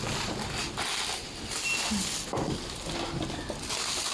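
Thin plastic carrier bag rustling and crinkling as chocolate bars and jars are packed into it, with a sharp knock about two and a half seconds in.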